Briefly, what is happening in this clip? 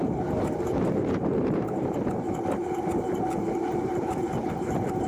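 TerraTrike recumbent trike rolling along an asphalt path, its chain drivetrain and tyres making a steady whirring hum with a fine, fast rattle.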